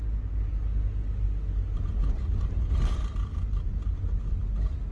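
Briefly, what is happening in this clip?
Inside a car's cabin while driving on an unpaved dirt road: a steady low rumble from the engine and tyres.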